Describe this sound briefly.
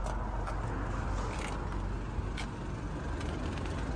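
Steady low outdoor background rumble.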